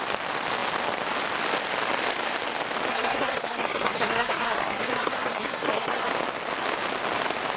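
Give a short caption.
Rain falling steadily on a tent's fabric flysheet, heard from inside the tent.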